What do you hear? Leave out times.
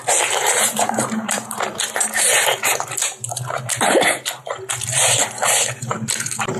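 Close-miked eating: a person chewing and biting chicken, rice and long beans, with many sharp wet mouth clicks and smacks in an irregular run.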